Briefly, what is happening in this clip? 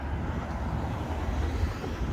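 A car passing close by on the street.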